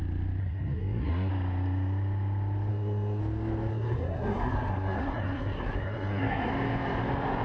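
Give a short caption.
Ski-Doo Expedition LE's 1200 4-TEC four-stroke three-cylinder engine running steadily while under way.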